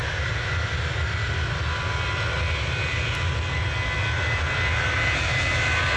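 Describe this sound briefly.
Jet airliner's engines running loud close by.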